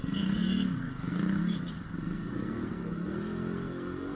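Vehicle engines in close road traffic. The engine pitch rises and falls twice, then climbs steadily through the second half, with road noise underneath.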